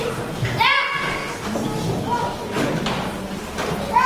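A young child's short, high-pitched call about a second in, rising sharply in pitch, over a low murmur in a large, echoing hall.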